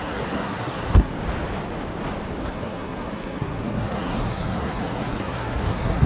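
Mountain stream water running steadily. There is a sharp knock about a second in and a few low thumps near the end.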